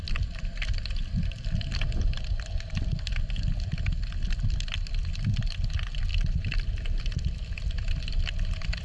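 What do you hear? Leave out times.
Underwater sound heard through a camera housing.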